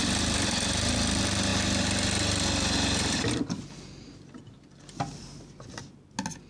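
Industrial single-needle sewing machine running steadily at speed, stitching a second, reinforcing row of stitches, then stopping abruptly about three and a half seconds in. A few light clicks follow as the work is handled at the machine.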